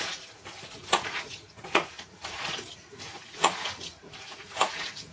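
A hand squelching through thick, wet gram-flour batter full of chopped potato and onion in a steel bowl, with a few sharp clicks against the metal bowl.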